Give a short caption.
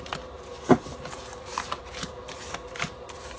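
Tarot cards being dealt and laid down on a table.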